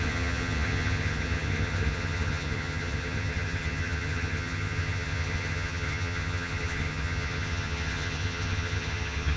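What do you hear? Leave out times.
Arctic Cat snowmobile engine running at riding speed, heard from a mount on the sled.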